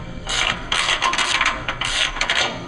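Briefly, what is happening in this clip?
Hand socket wrench working the exhaust nuts and mounting bolts on a motorcycle: irregular metallic clicks and rasping scrapes as the fasteners are loosened.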